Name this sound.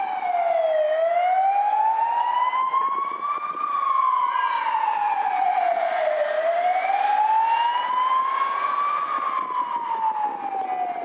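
siren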